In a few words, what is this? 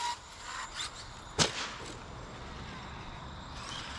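RC truck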